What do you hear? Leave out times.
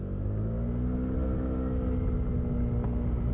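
Motorbike engine ridden at low speed: it revs up and eases off a couple of times.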